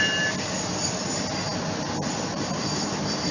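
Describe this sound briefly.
Freight train of autorack cars rolling past close by, a steady rumble of wheels on rail.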